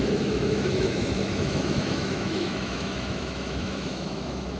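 A steady engine drone with a low hum, slowly fading.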